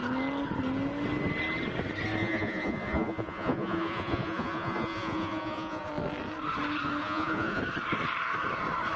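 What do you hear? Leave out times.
BMW drifting in circles: the engine is held at high revs while the rear tyres spin and squeal, the revs dipping briefly and climbing back several times.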